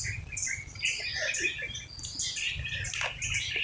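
Birds chirping in the background: many short, high chirps at varied pitches, with one sharp click about three seconds in.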